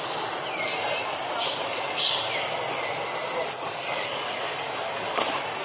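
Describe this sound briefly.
Forest ambience: a steady insect drone with scattered short, high chirps and calls.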